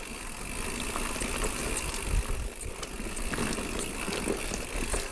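Mountain bike descending a rough downhill trail at speed: tyre noise on dirt and rock, with frequent clicks and knocks from the bike rattling, over a heavy rumble of wind on the microphone.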